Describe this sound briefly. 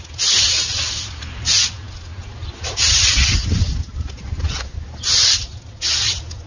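Leaf rake scraping across a concrete sidewalk, dragging loose grass clippings, dirt and pine cones.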